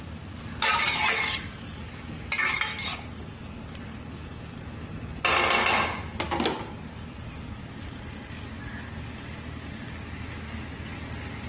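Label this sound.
spatula and pan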